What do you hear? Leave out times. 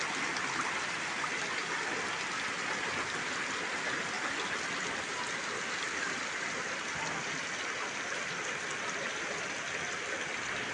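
Heavy rain falling onto shallow floodwater, with water running across the ground: a steady, even hiss with no let-up.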